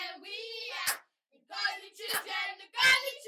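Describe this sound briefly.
Children shouting and cheering with hand clapping.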